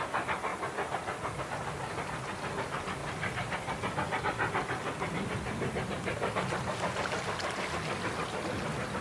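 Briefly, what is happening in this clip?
BR Standard Class 4MT 4-6-0 steam locomotive No. 75014 hauling a train of coaches, its exhaust beating in a fast, steady rhythm with the running of the train on the rails.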